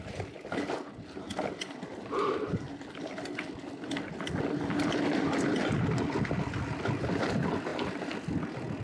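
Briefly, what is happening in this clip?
Mountain bike being ridden: tyre noise and wind on the microphone.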